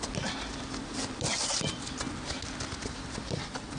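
A football being kicked and controlled: about six sharp, irregularly spaced thuds of foot on ball.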